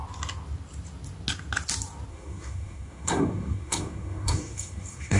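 Glossy slime being lifted and pressed by fingers: scattered sticky clicks and squishes, the loudest near the end.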